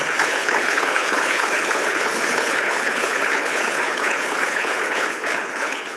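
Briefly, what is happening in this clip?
Audience applauding.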